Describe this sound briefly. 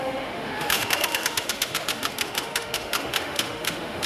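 Hand-spun prize wheel, its pointer clicking against the pegs on the rim.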